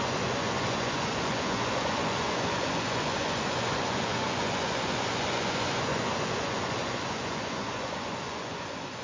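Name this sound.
waterfall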